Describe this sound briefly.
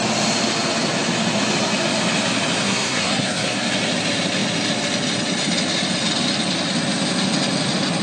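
Boeing 747-400's four jet engines running steadily as the jumbo jet taxis past.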